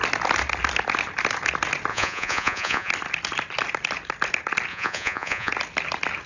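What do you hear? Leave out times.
Audience applauding in a cinema hall.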